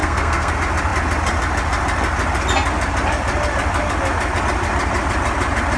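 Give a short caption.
Caterpillar D8 diesel engines of the Siamese Twin D8 crawler running steadily as the machine drives slowly forward.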